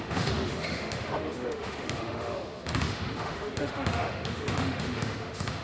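Basketballs bouncing on a hardwood gym floor, irregular thuds scattered throughout, under voices.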